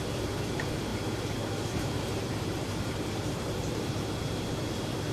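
Steady mechanical hum and hiss with a thin, constant high whine, the even drone of running machinery such as a ventilation fan.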